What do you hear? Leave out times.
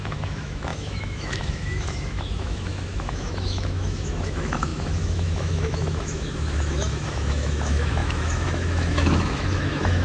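Street ambience.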